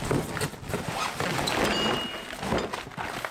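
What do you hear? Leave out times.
Cardboard box being torn open and unpacked: flaps and cardboard inserts ripping, scraping and rustling.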